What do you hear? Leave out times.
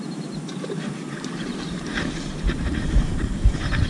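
Steady outdoor background noise beside still water.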